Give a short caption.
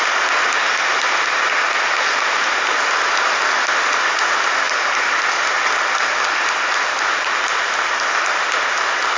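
A large congregation applauding.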